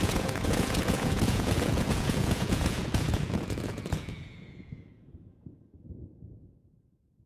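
Fireworks going off in a dense, rapid crackle of bangs, which fades away from about three and a half seconds in to silence by the end.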